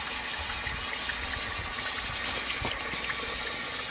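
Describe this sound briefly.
1930s F. Beale & Sons 'Burlington' cast-iron high-level toilet cistern refilling after a flush: a steady rush and hiss of water coming in through its high-pressure float valve.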